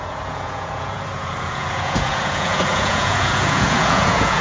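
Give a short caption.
Heavy truck's engine idling, heard from inside the cab.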